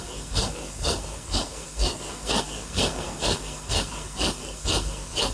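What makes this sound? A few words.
breathing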